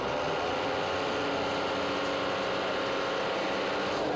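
Triple-turbo diesel engine of a Ford Mustang drag car running loud at steady high revs on the start line, with a brief drop near the end.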